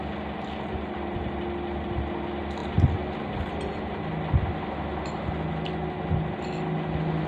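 A person eating fried instant noodles: chewing, with two soft thumps about two and a half and four seconds in and a few faint fork clicks against the plate later on. A steady background hum runs under it and is the loudest thing most of the time.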